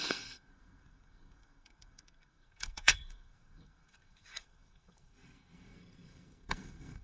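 Scattered clicks and rubbing from hands working a caulking gun and smoothing sealant along a van's window frame. A sharp click a little after two and a half seconds in is the loudest.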